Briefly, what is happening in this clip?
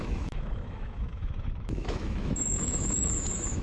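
A mountain bike ridden down a dirt trail: a continuous heavy rumble and rattle of tyres and bike over the ground, with short high squeals several times.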